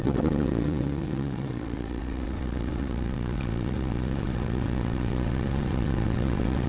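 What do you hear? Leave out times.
Harbor Freight Predator 3500 inverter generator's single-cylinder four-stroke engine just after starting.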